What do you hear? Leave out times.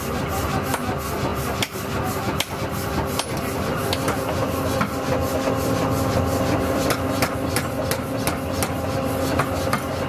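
Mechanical power hammer striking red-hot steel on its anvil in a fast, even run of sharp blows, over the steady hum of a running machine.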